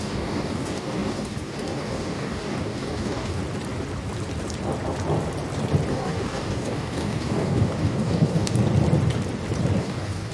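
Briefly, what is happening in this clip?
Steady rain falling.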